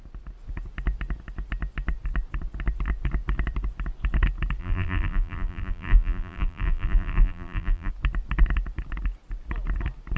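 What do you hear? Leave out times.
Icelandic horse moving fast on a sandy trail, heard from the rider's head-mounted camera: a rapid, irregular run of hoofbeats and jolting knocks, over a steady low wind rumble on the microphone.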